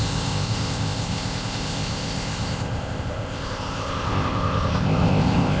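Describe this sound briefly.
Portable bandsaw mill running steadily: the saw head's engine hums while the band blade cuts along a log with a high hiss.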